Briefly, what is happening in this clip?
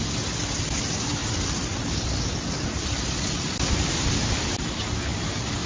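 Water hissing steadily from a hose spray nozzle as it rinses dirt out of a rooftop AC unit's condenser coil, over a low steady hum.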